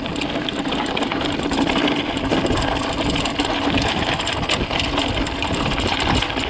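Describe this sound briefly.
Mountain bike rolling over a dirt and gravel trail: the tyres crunching, and the chain and frame rattling with many sharp clicks over bumps, with wind rumbling on the camera's microphone.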